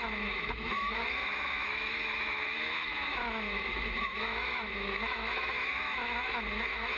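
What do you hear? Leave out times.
Small open-wheel single-seat race car's engine heard from on board, its pitch rising and falling over and over as it accelerates and lifts off between the cones.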